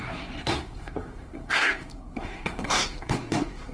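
Blows landing on a person in padded protective gear: three sharp hits, one under a second in and two close together near the end, with loud breathy gasps between them.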